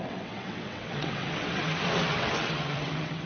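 A motor vehicle passing by: its engine hum and road noise swell up and fade away over about two seconds, over a steady low engine hum.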